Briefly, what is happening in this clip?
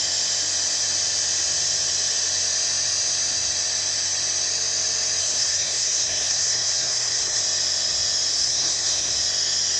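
Car petrol engine running at raised revs, its throttle held open by hand, during an engine flush with cleaning fluid drawn through a tube into the intake.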